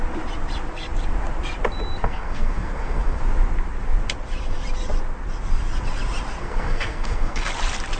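Wind buffeting the microphone on an open boat: a steady low rumble that rises and falls, with a few sharp clicks. Near the end a brief splash as a hooked largemouth bass is brought to the surface at the boat.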